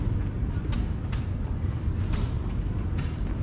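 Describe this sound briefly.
Several antique stationary flywheel gas engines running together: a steady low rumble with sharp, irregular pops as individual engines fire.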